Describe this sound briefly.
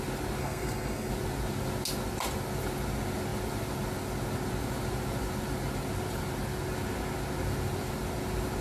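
Steady machine hum with a constant low tone, like ventilation running in the aircraft compartment.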